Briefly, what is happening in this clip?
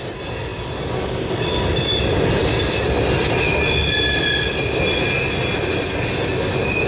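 Freight train rolling across a steel trestle bridge: a steady low rumble of steel wheels on rail, with high-pitched wheel squeals that come and go, several tones overlapping.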